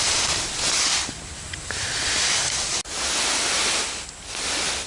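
Wind buffeting the microphone on open ice: a steady hiss with low rumble that swells and fades in gusts, cut off for an instant about three seconds in.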